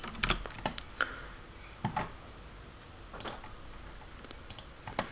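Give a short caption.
Computer keyboard keys and mouse buttons clicked while working in Blender: separate single taps, irregularly spaced, with short pauses between.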